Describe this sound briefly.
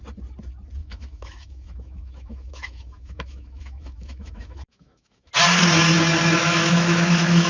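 Putty knife scraping and smoothing joint compound over a drywall patch in short strokes.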